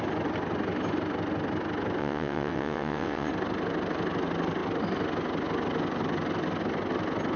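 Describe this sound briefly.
Massey Ferguson 65 tractor's engine running steadily as the tractor is driven along, heard from the driver's seat.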